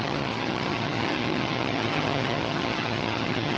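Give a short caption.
Stainless-steel crate washer running: a steady rush of water spraying inside the washing tunnel, over the low, even hum of its pump motor.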